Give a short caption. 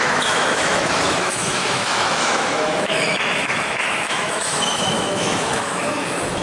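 Table tennis balls clicking off bats and tables across a busy hall full of matches, over a constant hubbub of background voices, with a few short high squeaks.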